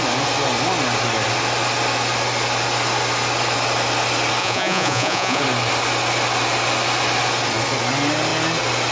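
Kenmore canister vacuum cleaner running with a steady whirring hiss and hum, which cuts off near the end.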